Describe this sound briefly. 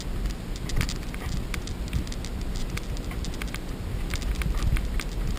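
Footsteps crunching on a dry, sandy dirt trail, an uneven run of small clicks over a steady low rumble.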